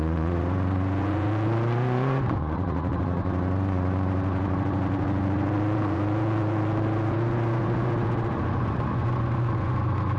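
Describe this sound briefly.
Benelli TNT600's inline-four engine pulling under acceleration.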